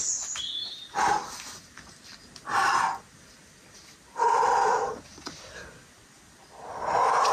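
A climber's forceful exhalations while pulling through bouldering moves: four hard breaths out, the last two longer than the first.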